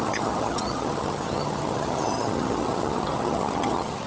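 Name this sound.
camping stove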